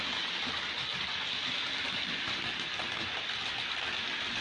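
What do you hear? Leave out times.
Model railway Warship diesel locomotive and its coaches running on the track: a steady motor and wheel hum with many small rail clicks.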